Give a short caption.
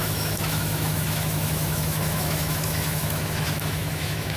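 Steady low drone of running show engines and belt-driven sawmill machinery, with a few light clicks and knocks scattered through it.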